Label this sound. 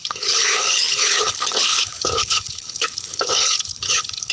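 frying garlic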